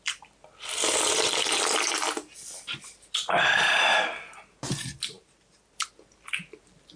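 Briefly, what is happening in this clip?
Slurping cold arrowroot mul-naengmyeon noodles and icy broth.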